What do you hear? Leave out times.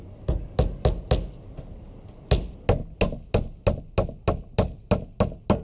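A hammer driving nails in the roof deck.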